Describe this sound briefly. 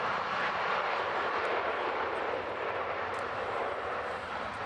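Airbus A350-900's Rolls-Royce Trent XWB turbofans running at low taxi thrust: a steady jet whine over a rushing hum.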